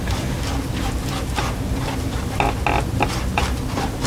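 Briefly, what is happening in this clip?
A plastic stirrer scraping and tapping on a paper plate as white glue and shaving cream are mixed together, giving scattered sharp clicks and short scrapes.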